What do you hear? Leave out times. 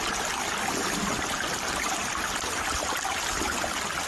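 Water rushing steadily through a sluice box and churning over its riffles.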